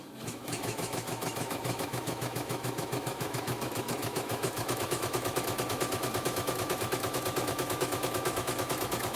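CNY E960 portable computerized embroidery machine stitching at 650 stitches a minute: a fast, even needle clatter of about ten strokes a second that speeds up about half a second in, with a steady whine joining about halfway. It runs smoothly, with no crunching 'kruk-kruk' and no stalling, its settings adjusted for high speed.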